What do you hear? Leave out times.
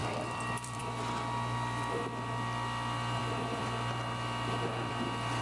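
Industrial vacuum running steadily with a constant hum and whine as it sucks Portland cement powder from a drum through a 2-inch hose and wand.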